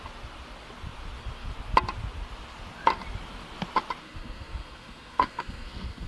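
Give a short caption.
Glass bottle knocking against a hard plastic face mask: a series of sharp clinks with a short ring, unevenly spaced and some in quick pairs. Wind rumbles on the microphone underneath.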